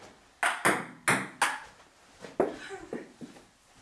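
Table tennis ball clicking off the paddles and the table in a rally: four quick, sharp hits about a third of a second apart, then a few weaker ones later.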